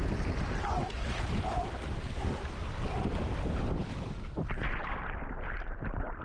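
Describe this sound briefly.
Rushing water and wind buffeting an action camera's microphone as a rider slides down a water slide, a steady rushing noise.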